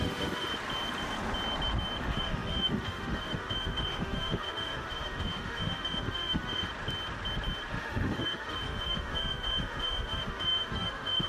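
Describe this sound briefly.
Railroad crossing warning signal beeping rapidly and evenly in one high-pitched tone, sounding for an approaching train. A steady low rumbling noise runs underneath.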